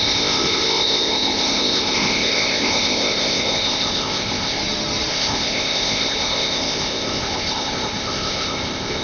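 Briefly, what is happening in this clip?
Waste-tyre rubber powder production line machinery running: a steady mechanical din with several held, high whining tones on top.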